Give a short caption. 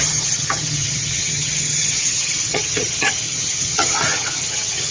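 Boiled tomatillos and onion being spooned from a pot into a blender jar: scattered light knocks and clinks as the spoon and the vegetables hit the jar, over a steady hiss.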